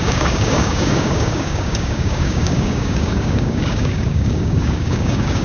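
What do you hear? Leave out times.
Steady wind buffeting the microphone over sea waves washing against the rocks of a boulder breakwater.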